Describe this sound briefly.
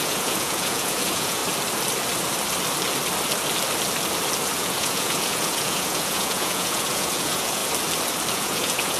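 Steady rain falling, an even hiss of many drops with small ticks scattered through it.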